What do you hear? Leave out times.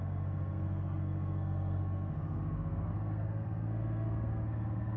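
Dynahoe 160 backhoe engine running, heard from the operator's cab as the machine is driven.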